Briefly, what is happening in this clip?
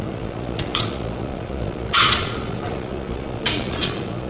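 Hand trowel scraping and spreading compound over a concrete subfloor.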